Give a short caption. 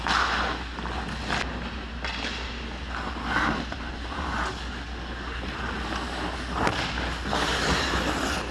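Ice hockey play close to the goal: skate blades scraping and cutting the ice, with sharp clacks of sticks and puck scattered throughout.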